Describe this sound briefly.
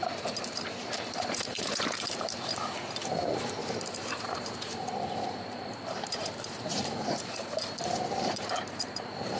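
Two dogs tugging at a rubber toy between them.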